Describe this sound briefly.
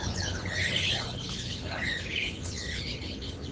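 Small caged birds chirping and twittering in many short calls, over a steady low background hum.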